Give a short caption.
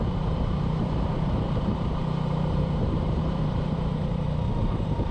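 Small motorbike's engine running steadily, an even hum with no revving up or down.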